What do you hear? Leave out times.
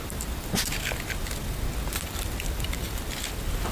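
A small wood campfire crackling with a handful of sharp snaps and ticks spaced irregularly, while sticks are laid on it.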